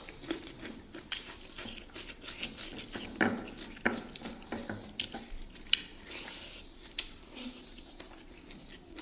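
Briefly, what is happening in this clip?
Close-up eating sounds of a man eating rice and beef innards by hand: wet chewing and lip smacks with irregular small clicks, and the squish of his fingers working the rice.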